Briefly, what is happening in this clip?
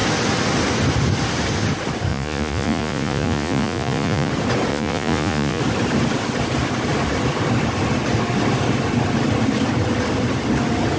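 Steady rain and wind noise on the microphone over the running of an electric KRL commuter train passing along the track.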